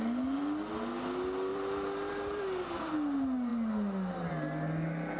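Vosco HS-212C bar blender running a preset program inside its sound-enclosure cover. The motor winds up in pitch for about two and a half seconds, winds back down over the next two seconds, and then holds at a lower speed: the program's automatic speed ramp.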